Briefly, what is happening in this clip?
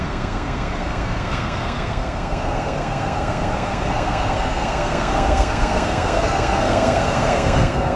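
Steady city street ambience with a constant low rumble, heard by a walking microphone.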